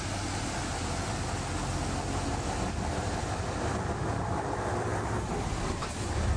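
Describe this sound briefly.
Heavy-haul tractor-trailer loaded with a railway car, its diesel engine running as it crawls past, with a steady hiss of tyres on the wet road.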